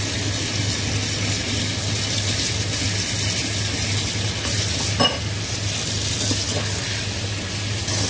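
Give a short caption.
Tap water running steadily and splashing onto hands and squid tentacles in a plastic colander as they are rubbed clean, over a steady low hum.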